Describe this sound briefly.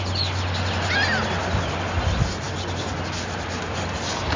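Watercolour brush rubbing and scrubbing across paper in many short strokes.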